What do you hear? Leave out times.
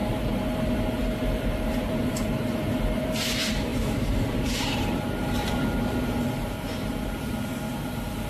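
Steady low machine hum.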